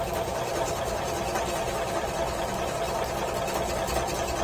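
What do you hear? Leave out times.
Sewing machine running at a steady speed, stitching a seam.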